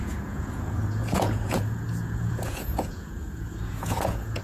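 A few light, sharp clicks and taps from hand tools being handled at the open valve train, the loudest about one and a half seconds in, over a faint steady low hum.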